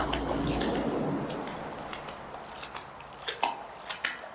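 Wet magnet-fishing rope being hauled in by hand out of the water: a stretch of splashing and dripping in the first second and a half, then a few sharp, wet clicking and squelching handling sounds.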